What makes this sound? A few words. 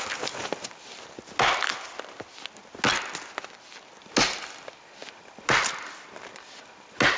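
axe chopping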